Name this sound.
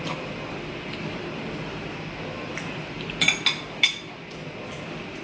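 cutlery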